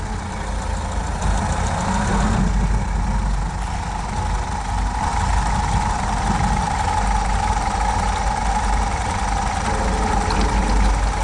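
1931 Ford Model A's four-cylinder flathead engine running steadily as the car is driven, a low rumble.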